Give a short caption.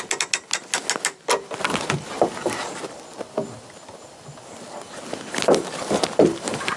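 Hand-cranked winch on a log hoist ratcheting.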